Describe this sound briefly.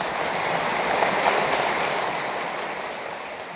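Audience applauding.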